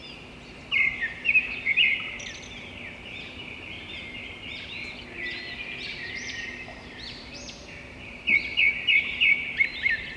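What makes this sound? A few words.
bird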